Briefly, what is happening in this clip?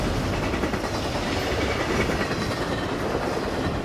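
Freight locomotive sounding its air horn, a multi-note chord, over the hum of its engine.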